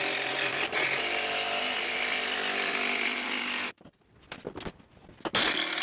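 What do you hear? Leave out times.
Cordless DeWalt jigsaw cutting a circle out of particleboard.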